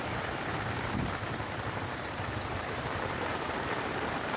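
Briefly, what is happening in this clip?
Steady rain falling on rooftops and trees, an even hiss that does not let up.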